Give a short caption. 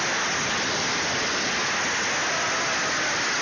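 Marble-sized hail hitting a bare tin roof stripped of its fiberglass insulation: a dense, steady, crazy loud noise of countless impacts, close to overloading the phone's microphone.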